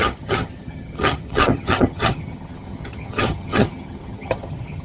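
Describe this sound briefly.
A coconut half being grated by hand, its meat scraped against a serrated grater blade.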